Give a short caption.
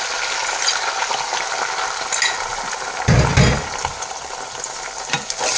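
Beaten eggs hitting hot oil in a kadai.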